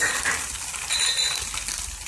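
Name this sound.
frying food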